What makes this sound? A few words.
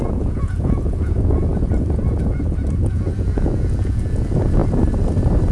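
goose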